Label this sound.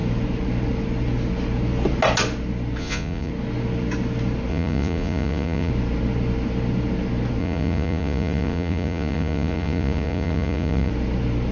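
hum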